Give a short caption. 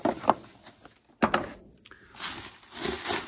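An action-figure box and its packaging being handled and opened: irregular rustling and scraping with a few sharp clicks.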